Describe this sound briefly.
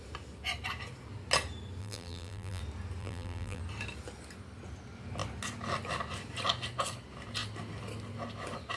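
Metal fork and knife clinking and scraping on a glass plate, a dozen or so sharp clinks spread through, with chewing close to the microphone over a low steady room hum.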